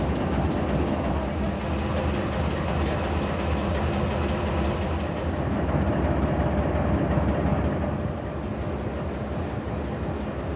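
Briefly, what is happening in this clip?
GE B32-8 diesel-electric locomotive's V12 diesel engine idling close by.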